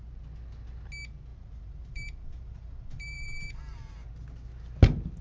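MSA Solaris multi-gas detector beeping as it powers off: three short high beeps about a second apart, then one longer beep as the display reads OFF. A single sharp thump near the end.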